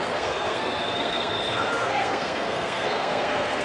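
Ballpark crowd murmuring steadily between pitches, with a few faint high whistles over the noise.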